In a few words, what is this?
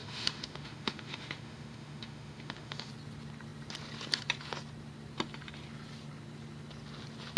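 rubber bands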